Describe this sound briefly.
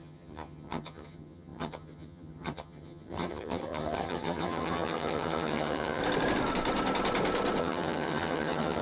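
Computerised embroidery machine stitching free-standing lace.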